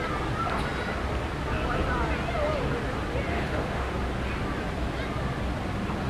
Oxford, Oxfordshire, UK - Sports Day Races, 2014 (from a distance)
Sports Day at St Barnabas' School, Oxford. Recorded from underneath trees in one of the playgrounds. Better ambience. Recorded via a Zoom H4n with a Windcat on. Sunny weather, some wind in trees can be heard. Also some of the sounds from nearby streets can be heard. The Zoom was placed on part of a climbing frame.
9 July 2014